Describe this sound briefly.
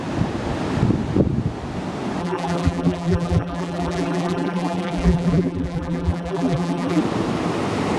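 Steady rushing noise of wind blowing across the microphone, with a few brief low buffets.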